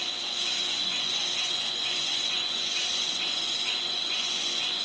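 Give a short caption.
Night insect chorus: a steady high-pitched trill that never stops.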